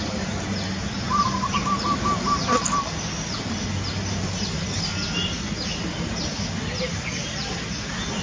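Birds chirping with many short, quick calls throughout. Between about one and two and a half seconds in, one bird gives a fast run of about eight repeated notes, the loudest sound here, over a faint low hum.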